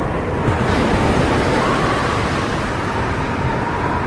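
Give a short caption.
Storm surf crashing against a harbour breakwater wall, with gale wind rushing over the microphone.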